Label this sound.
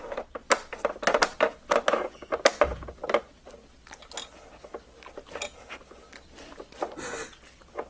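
dog puzzle toy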